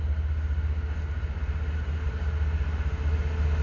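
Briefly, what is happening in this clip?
Norfolk Southern freight train led by GE diesel locomotives approaching and passing, its low engine rumble growing louder.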